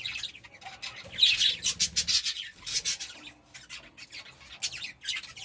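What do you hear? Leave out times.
Several budgerigars chirping and chattering in frequent, irregular bursts of high-pitched calls.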